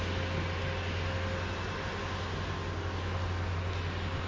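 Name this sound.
machinery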